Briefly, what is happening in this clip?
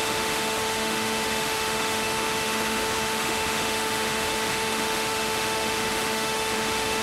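Electric motor and propeller of an FPV model plane picked up by the onboard camera's microphone: a steady, loud drone with a pitched whine over heavy hiss.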